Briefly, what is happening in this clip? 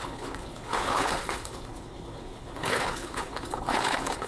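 Cardboard box of mac and cheese being torn open and handled, crackling and rustling in several short, irregular bursts.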